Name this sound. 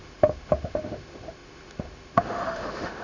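underwater knocking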